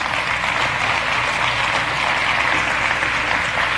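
Congregation applauding steadily. It is a fairly quiet, even patter of many hands clapping.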